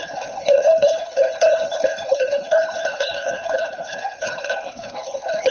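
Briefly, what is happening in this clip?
Many livestock bells on a flock of sheep and goats clanking and tinkling continuously and unevenly as the animals move and graze.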